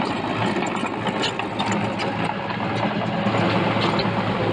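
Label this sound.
diesel engine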